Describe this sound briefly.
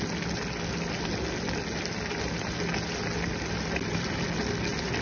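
Minced chicken and vegetable filling simmering in a pan, with a steady fine sizzling and bubbling crackle over a faint steady hum.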